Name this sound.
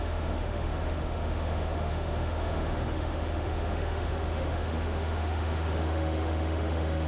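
aircraft engine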